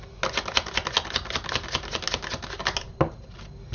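A deck of tarot cards being shuffled by hand: a quick run of small card clicks and flicks lasting about two and a half seconds, then a single snap near the end as a card is drawn and laid down.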